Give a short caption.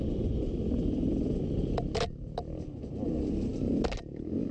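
Enduro dirt bike engine heard close up from the bike itself, revving up and down with the throttle as it rides a rough trail.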